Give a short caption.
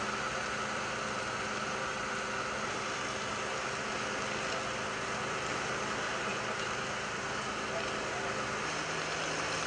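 Fire engines' diesel engines running steadily to drive the hose pumps, a low hum whose pitch steps to a new level a few times, over a constant rushing hiss of hose water and the burning building.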